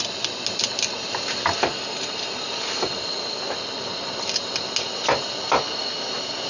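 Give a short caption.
A filleting knife clicking and scraping against a wooden cutting board as a largescale blackfish is cut off the bone: scattered light taps with a few sharper knocks, over a faint steady high-pitched hum.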